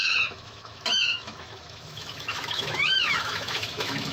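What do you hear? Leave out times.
Mutton and masala frying and bubbling in an open aluminium pressure cooker, stirred and scraped with a steel ladle. Over it come several short, high calls that rise and fall.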